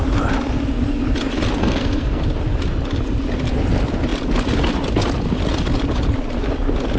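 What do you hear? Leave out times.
Mountain bike rolling fast down a dirt forest trail.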